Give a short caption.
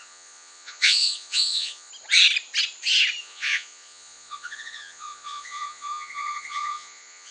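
Wild animal calls.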